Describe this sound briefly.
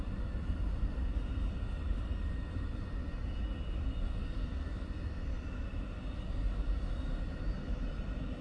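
Amtrak Auto Train's bi-level auto-rack cars rolling past: a steady deep rumble of steel wheels on rail.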